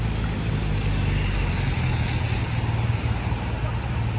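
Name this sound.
vehicle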